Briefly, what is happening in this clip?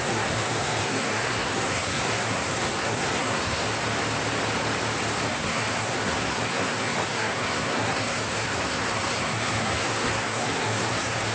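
Multicrop thresher running steadily, threshing maize cobs as they are pushed in from the feed tray: a dense, even mechanical noise over a steady low hum.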